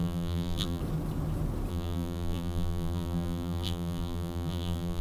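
A person chewing a mouthful of chicken burger, with a few faint mouth clicks. Under it runs a steady low hum from the car's running engine and air conditioner, heard inside the cabin.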